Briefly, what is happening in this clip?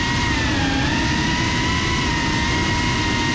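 FPV quadcopter's brushless motors and propellers whining at a steady cruise throttle.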